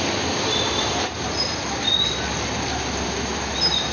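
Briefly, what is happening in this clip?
Steady hiss of heavy rain and water on a flooded street.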